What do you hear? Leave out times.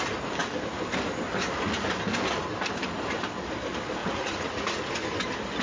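Narrow-gauge (760 mm) forest railway train rolling along the track: a steady rattle with many sharp wheel clicks and clacks over the rail joints.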